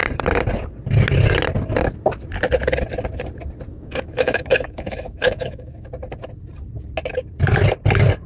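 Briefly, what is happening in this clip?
Hand carving gouge cutting and scraping into wood in short, irregular strokes that come in bursts.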